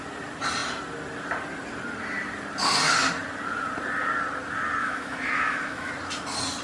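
Harsh animal calls, crow-like caws: several short ones and one loud, longer one about two and a half seconds in, over a steady low hum.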